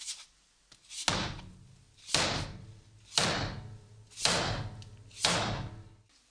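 End of a new ash hammer handle knocked down on a wooden tabletop five times, about once a second. Each knock is a sharp thud that rings out briefly.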